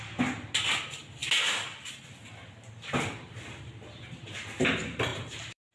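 Tiling tools scraping and knocking on cement mortar on a concrete stair step, short irregular strokes about a second apart; the sound cuts off suddenly near the end.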